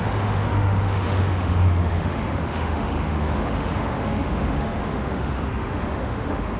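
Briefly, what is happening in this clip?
City road traffic on a multi-lane avenue.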